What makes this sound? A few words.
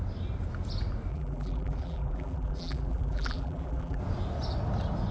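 bird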